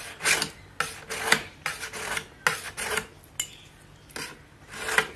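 A sharpening stone is stroked along a knife edge held in a clamped guided sharpener, in quick, even scraping strokes of about three a second, with a short pause about two-thirds of the way through. This is the fine-grit refining stage, where the edge is being polished smooth and the last small gouges are worked out.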